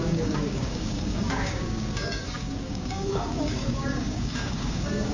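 Wagyu beef rolls and vegetables sizzling on a hot teppanyaki steel griddle, with the chef's metal spatulas scraping and clinking against the plate a few times.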